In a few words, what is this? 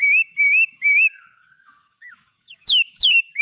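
leafbird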